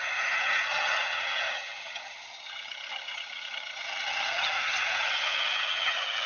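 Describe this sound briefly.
Kubota L4708 tractor's 47-hp diesel engine running while it works the field with a tillage implement, its note rising and falling with the load.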